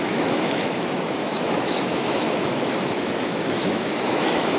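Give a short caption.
Storm surf on the Black Sea: waves breaking and washing in against a concrete shore and breakwater, a steady rushing wash, with some wind on the microphone.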